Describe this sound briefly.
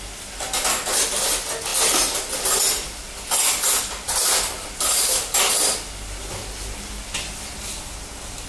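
Steel cutlery clattering in a pull-out kitchen drawer as someone rummages through it for a fork.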